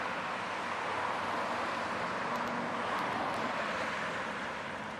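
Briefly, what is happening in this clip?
City street traffic.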